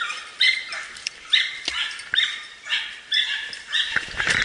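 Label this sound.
hunting dogs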